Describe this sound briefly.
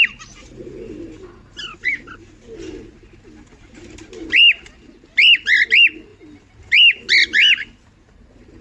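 Cockatiels calling.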